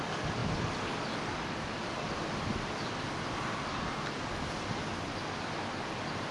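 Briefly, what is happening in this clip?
Steady wash of distant city traffic noise from the streets below.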